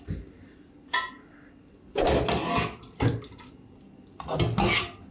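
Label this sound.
metal clang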